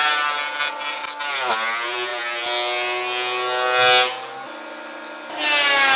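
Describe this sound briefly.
Makita 2012NB portable thickness planer planing pine boards: a high buzzing whine.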